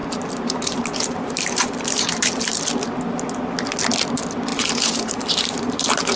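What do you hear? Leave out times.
Foil wrapper of a Magic: The Gathering Alliances booster pack crinkling as it is pinched and torn open by hand.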